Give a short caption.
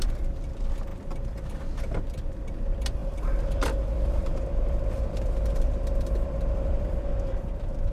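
Camper van cab noise while driving: a steady engine and road rumble.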